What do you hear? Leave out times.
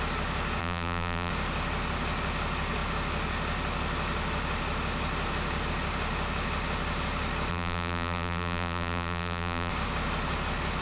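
Caterpillar 3126 inline-six turbo diesel engine running steadily at a constant speed.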